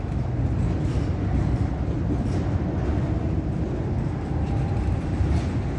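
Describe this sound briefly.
Norfolk Southern freight train rolling past: a steady heavy rumble of wheels on rail.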